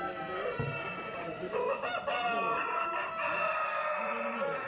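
Chickens in a crowd: many roosters crowing over one another, with hens clucking.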